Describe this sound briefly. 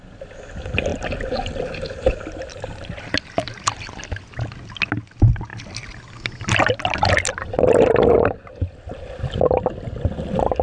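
Underwater sound picked up by a submerged camera.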